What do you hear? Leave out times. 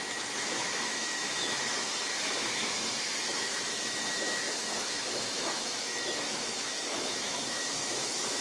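Komori Sprint single-colour sheetfed offset press running at printing speed: a steady hissing whir with a faint high whine over it and a few brief clicks.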